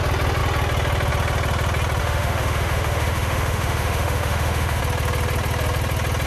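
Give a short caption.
Ford 4610 tractor's three-cylinder diesel engine running steadily at a constant speed, heard close up.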